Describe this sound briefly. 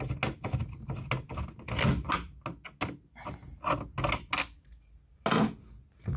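Irregular sharp clicks and knocks of a screwdriver working the screws out of a hard plastic car centre console, with the plastic parts being handled.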